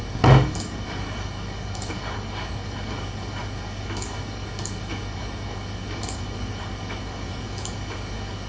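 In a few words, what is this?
clicks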